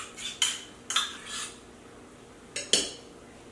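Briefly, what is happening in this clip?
A metal utensil scraping and tapping dressing out of a stainless-steel measuring cup over a slow cooker.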